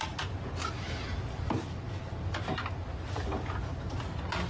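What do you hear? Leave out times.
Tableware being handled and set down.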